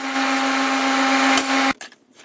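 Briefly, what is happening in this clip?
Fiber laser cutting machine cutting 2 mm stainless steel sheet.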